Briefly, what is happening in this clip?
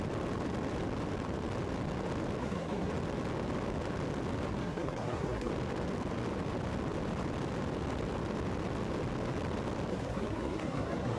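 Cessna 152 in cruise flight: the steady drone of its four-cylinder Lycoming engine blended with a loud, unbroken rush of airflow, heard from outside the fuselage.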